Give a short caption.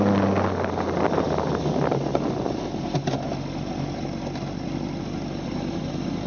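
Kawasaki Ninja sportbike engine heard from the rider's position, with wind rush. The engine's pitch drops as the bike slows, runs low for a stretch.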